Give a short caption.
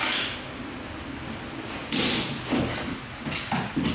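Scissors cutting cloth hockey tape.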